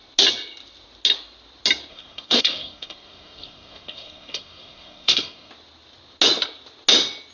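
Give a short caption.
Hand hammer striking a red-hot bolo blade on a small steel anvil.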